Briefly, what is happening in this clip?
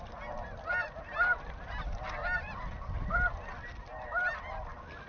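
Snow geese calling: a dense chorus of many overlapping honks, one after another without a pause.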